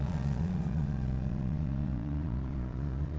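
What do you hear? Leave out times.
Cars accelerating away and passing by, their engines running and rising in pitch.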